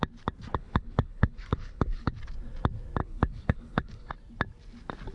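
A hand tool tapping as concrete blocks are laid: a quick, even run of sharp knocks, about four a second, several with a short metallic ring. The tapping stops about a second before the end.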